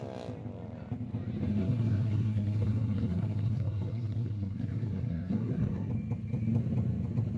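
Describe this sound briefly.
Motorcycle engine revving.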